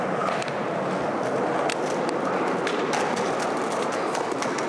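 Skateboard wheels rolling over pavement, a steady rolling noise, with a run of sharp clicks and clacks about one and a half seconds in.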